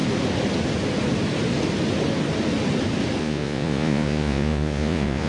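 Wind rumbling on the microphone, a steady low noise with no distinct events.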